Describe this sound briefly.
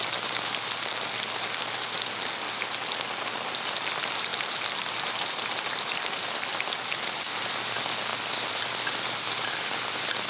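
Corn kernels sizzling in hot oil in a cast-iron skillet, a steady hiss that starts as the corn goes into the pan, mixed with rain falling on the shelter.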